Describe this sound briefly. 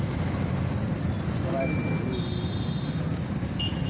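Steady low outdoor rumble, like road traffic, with indistinct voices of a gathered crowd and a few brief high tones scattered through it.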